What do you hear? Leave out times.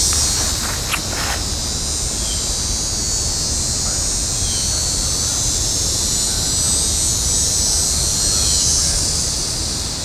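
Steady high-pitched drone of an insect chorus.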